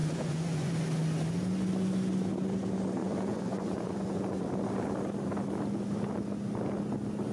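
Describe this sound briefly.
Rigid hull inflatable boat's engine running steadily.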